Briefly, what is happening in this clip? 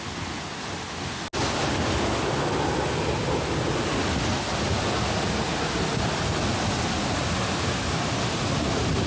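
Fast-flowing water from a monsoon-swollen stream, rushing steadily in full flow.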